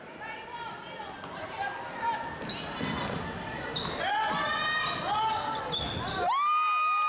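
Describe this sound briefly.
Basketball game in a gym: a ball bouncing on the hardwood floor amid spectators' voices.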